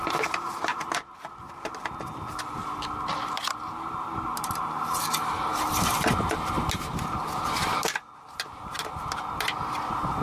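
Scattered knocks, clicks and rattles of a Sea-Doo's plastic engine cover being handled and fitted back in place, mixed with handling noise on the camera.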